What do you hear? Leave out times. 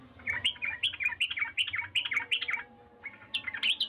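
Female yellow-vented bulbul giving its breeding-condition chatter, a female calling for a male.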